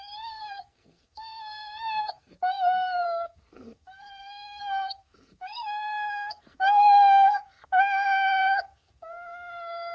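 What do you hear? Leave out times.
A dog whining and whimpering: a long run of high-pitched, drawn-out cries with short gaps between them, several sliding downward in pitch.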